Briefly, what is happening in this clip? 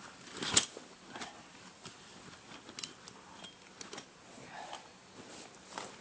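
A metal-framed folding camping chair being handled and collapsed: scattered small clicks and rustles from its frame and fabric.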